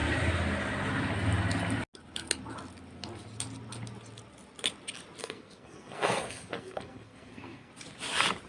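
A steady low hum that cuts off abruptly about two seconds in, followed by fresh green pea pods being split open by hand: scattered snaps, crackles and rustling of the pods, with the strongest cracks about six and eight seconds in.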